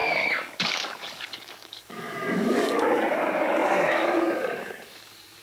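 Soundtrack of a gory killing scene on the TV: a long pitched cry that cuts off about half a second in, a few short wet smacks, then a second long cry that fades away about four and a half seconds in.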